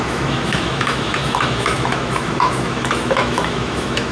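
Metal spoon clinking against a glass bowl while stirring a thick batter: a quick, irregular run of light clinks.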